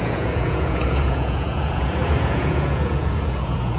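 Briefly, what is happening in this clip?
Off-road 4x4's engine revving up and down over and over.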